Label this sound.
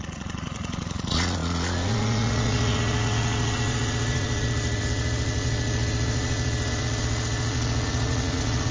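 brush cutter engine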